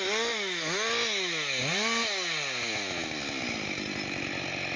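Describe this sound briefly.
Husqvarna 560XP two-stroke chainsaw idling.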